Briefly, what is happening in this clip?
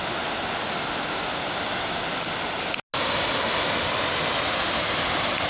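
North Fork of the San Joaquin River rushing through a rock channel, swollen with snowmelt runoff.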